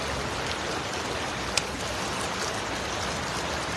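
Shallow creek water running steadily, with one short sharp click about one and a half seconds in.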